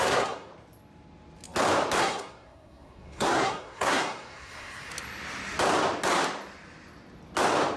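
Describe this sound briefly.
Semi-automatic pistol shots echoing in an indoor range, each a sharp crack with a ringing tail.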